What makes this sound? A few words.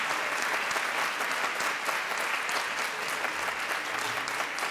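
applause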